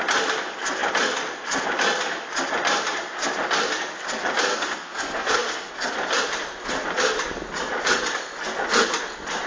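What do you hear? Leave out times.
Richard Hornsby Akroyd hot bulb oil engine of an 1890s 20 hp tractor running steadily, its valve gear clattering in an even, regular beat.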